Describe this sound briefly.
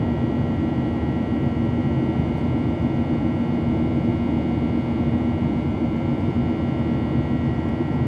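Boeing 737-800's CFM56 turbofan engines heard inside the cabin over the wing during the climb after takeoff: a steady roar with a constant low hum and a few faint high whines.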